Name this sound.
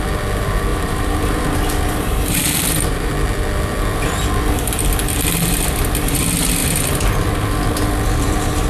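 sewing machine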